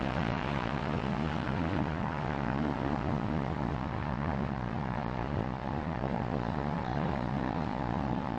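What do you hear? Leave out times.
Car driving on city streets: steady road and traffic noise.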